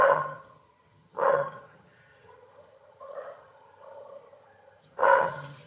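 A dog barking: four single barks spread over about six seconds, the third fainter than the others.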